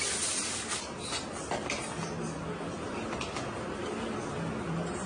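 Aluminium foil crinkling as it is crumpled and pulled off a pot of dum-cooked biryani, then several sharp clinks and knocks of serving utensils on steel pots, over a steady background rush.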